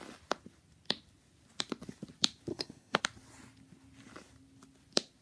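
Silicone push-pop fidget toy, its bubbles pressed in by fingertips, giving a string of about a dozen short sharp pops at an uneven pace, bunched together in the middle.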